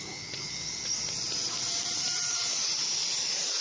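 1/10-scale on-road RC car running at speed: a high-pitched motor whine with tyre hiss, growing louder about half a second in and peaking around the middle as the car comes closer.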